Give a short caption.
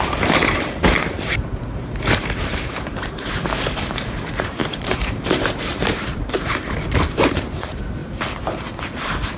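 Clothes and gear rustling and knocking as they are packed into a fabric bag.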